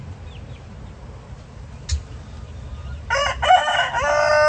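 A rooster crowing once: a long cock-a-doodle-doo that starts about three seconds in and holds its final drawn-out note to the end.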